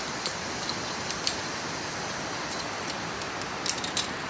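Metal carabiners and zip-line harness hardware clinking a handful of times as a guide unclips the rider, over the steady rush of falling water from a waterfall.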